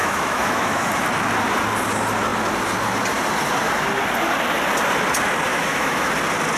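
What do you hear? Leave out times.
Steady city road traffic with a low hum, heard from aboard a stationary tram.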